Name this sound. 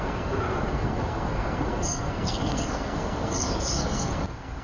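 birds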